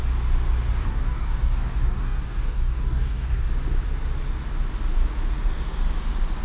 cologne, autobahnabfahrt - innere kanalstrasse, im verkehr
abfahrt von der a 57 nach köln nord - stauverkehr vor der ampel - nachmittags - parallel stadtauswärts fahrende fahrzeuge - das quietschen eines zu schnellen pkw in der kurve - streckenaufnahme teil 02
soundmap nrw: social ambiences/ listen to the people - in & outdoor nearfield recordings